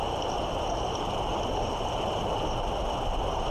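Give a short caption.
Steady rushing noise of the Moira River running high in the spring thaw, mixed with wind buffeting the microphone, with a thin steady high whine on top.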